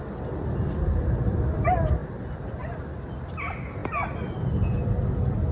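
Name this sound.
beagle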